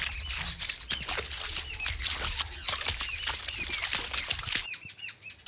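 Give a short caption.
Many small birds chirping fast.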